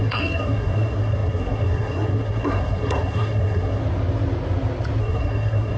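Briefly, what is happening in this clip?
Ladle clinking against a bowl and pot while curry is served out.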